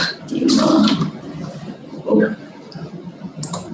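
A person sighing into a computer microphone, a breath in and then a longer breath out, followed a little after two seconds by a brief low sound and, near the end, a couple of light clicks of a computer mouse.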